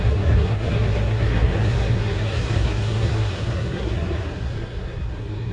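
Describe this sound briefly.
Autorack freight cars rolling past with a steady rumble. After a cut, Norfolk Southern diesel locomotives run toward and under the viewpoint.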